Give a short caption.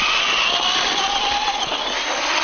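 Traxxas RC truck's motor whining as it drives, its pitch rising and falling with the throttle.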